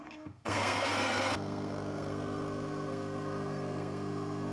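Philips automatic coffee machine brewing: a short loud rush of noise about a second in, then a steady mechanical hum as coffee pours from the spout into the mug.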